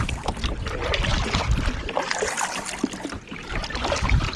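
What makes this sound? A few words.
kayak paddle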